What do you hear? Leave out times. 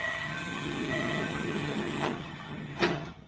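Train passenger doors closing.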